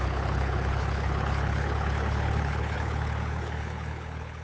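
Heavy truck engine idling with a steady low drone, fading gradually over the last couple of seconds.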